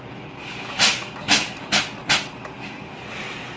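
Hamilton Beach steam iron spitting four short bursts of steam and water, starting about a second in, over a faint steady hiss. This is a cleaning flush: the bursts push out dark mineral deposits left by hard water.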